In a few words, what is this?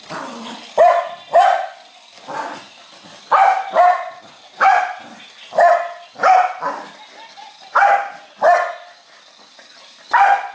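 dog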